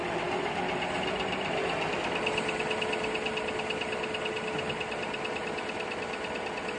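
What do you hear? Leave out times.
Automatic table napkin folding machine running.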